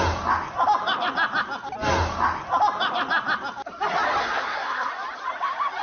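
Laugh track: a short laugh looped, repeating identically about every two seconds, then a different laugh from about four seconds in.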